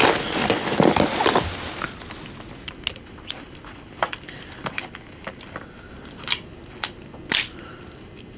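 Rustling and crinkling in a bag for about two seconds, then a snub-nosed revolver being loaded by hand: a string of small metallic clicks as cartridges go into the cylinder, with one sharp, louder click near the end.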